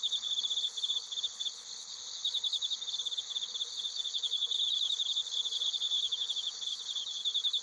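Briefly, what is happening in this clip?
A chorus of autumn night insects, crickets among them, chirping and trilling steadily at a high pitch.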